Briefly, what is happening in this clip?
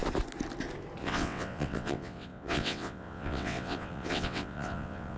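A string of irregular sharp clicks and knocks, handling noise from hard objects being moved and set down, over a steady low background hum.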